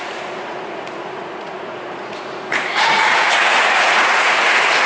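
Group of children clapping and calling out in applause. After a quieter lull it breaks out suddenly, loud and sustained, about two and a half seconds in.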